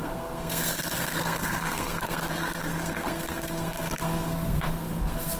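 Hot water being poured over tea leaves to steep, a faint steady filling sound that starts about half a second in and stops near the end, over a low steady hum.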